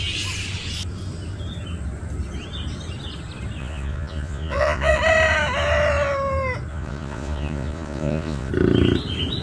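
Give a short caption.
A series of animal calls and bird chirps over a steady low hum.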